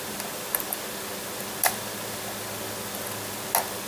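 Small, sharp metallic clicks of a pin-tumbler lock being picked: pins in a Baldwin lock cylinder clicking under the pick while tension is held, as pins set at the shear line. A faint click just under a second in, then two sharp clicks about two seconds apart.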